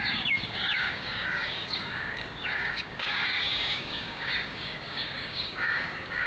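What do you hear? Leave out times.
Many birds calling and chattering at once, as from a large flock, in a dense, continuous din of short overlapping calls.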